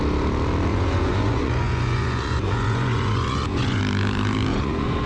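Motorcycle engines accelerating hard from a standing start, climbing in pitch through the gears, with gear changes about two and a half seconds in and again just under four seconds in.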